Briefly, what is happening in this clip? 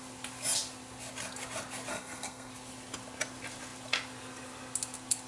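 Small clicks and taps of hands handling parts of an opened CD changer mechanism and a glue bottle.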